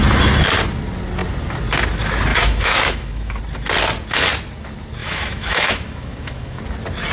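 Cordless impact wrench turning a car's scissor-jack screw: it runs for about a second, then comes several short bursts.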